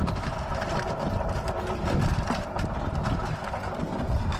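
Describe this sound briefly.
Cement mixer running, its turning drum tipping wet concrete mix into a wheelbarrow.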